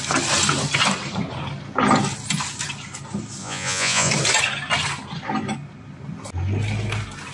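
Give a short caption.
Branches and bushes scraping and brushing along the body of a Jeep Cherokee XJ as it pushes slowly through dense scrub. The sound comes in irregular rasping bursts, the wear that scratches the paint.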